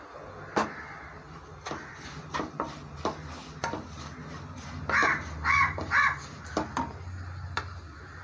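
A crow cawing three times in quick succession about five seconds in, the loudest sound here. Before it come scattered clicks and scrapes of a wooden spatula stirring in a frying pan, over a low steady hum.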